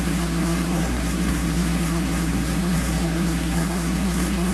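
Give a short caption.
Steady electrical hum with a layer of hiss, unchanging throughout, with no other sound.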